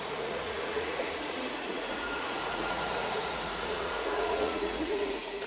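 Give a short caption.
Renfe class 599 diesel multiple unit passing close by.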